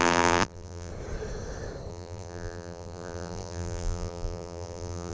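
Handheld gas torch burning with a loud, even hiss that shuts off abruptly about half a second in. Afterwards only a faint background with insects chirping.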